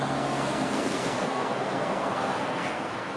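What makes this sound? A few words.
road traffic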